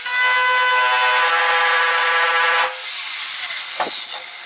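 An angle grinder with a metal shrinking disc spinning against the sheet-steel body panel with a hissing rub and a steady whine, to bring a high spot down. About two and a half seconds in it comes off the metal and the whine falls as the disc spins down, followed by a couple of light knocks.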